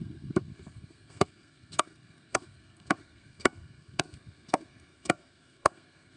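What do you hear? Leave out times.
A short scraping rustle.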